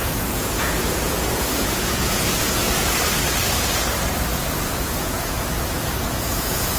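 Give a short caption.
Automatic tunnel car wash running, heard from outside: a steady rushing noise of water sprays and dryer blowers.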